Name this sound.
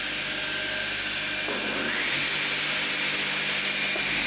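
cross-cut saw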